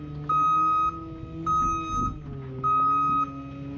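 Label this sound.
reversing alarm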